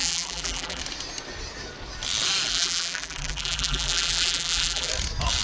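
Big-game trolling reel ratcheting and clicking steadily as a hooked fish is fought. The clicking grows louder about one and a half seconds in.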